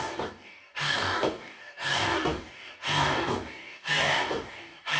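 Someone doing hands-off push-ups on foam mats, about one repetition a second. Each one is a sharp thump with a hard breath out that fades within about half a second.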